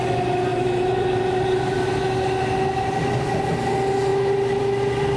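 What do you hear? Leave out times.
Class 455 electric multiple unit heard from inside the carriage while accelerating: the traction motors whine, climbing steadily in pitch over the rumble of the wheels on the rails.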